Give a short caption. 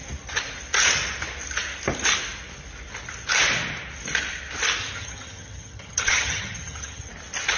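Sharp slaps and thuds of an armed drill team's rifle handling and boot stomps on a wooden gym floor, about a dozen impacts at uneven intervals, each ringing out in the hall's echo.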